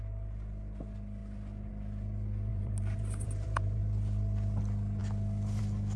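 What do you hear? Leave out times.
Steady low machine hum inside a motorhome, with a few level tones.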